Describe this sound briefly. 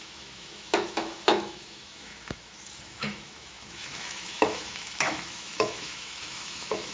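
Potato and cucumber pieces sizzling in oil in a metal pan.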